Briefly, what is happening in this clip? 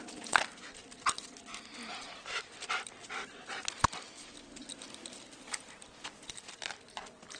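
A dog panting close to the microphone, with scattered short clicks and rustles.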